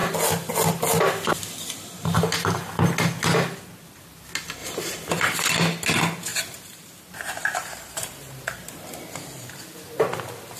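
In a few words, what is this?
brush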